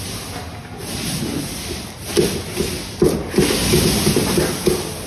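A paint roller being loaded in a metal paint bucket: a few sharp knocks of the roller against the bucket, then a short run of soft, closely spaced rattling clicks as it is worked in the paint.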